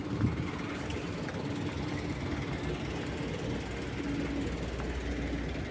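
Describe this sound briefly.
Buses' engines running in a parking area.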